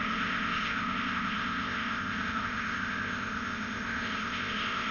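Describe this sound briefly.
ATV engine running at a steady cruising speed while riding a snowy trail, heard up close from a camera mounted on the machine. A few brief sharp knocks cut through it.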